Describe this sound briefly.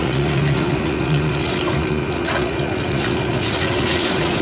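Water sloshing and pouring as a plastic bag of water is emptied into a plastic container, with the bag crinkling now and then over a steady background hum.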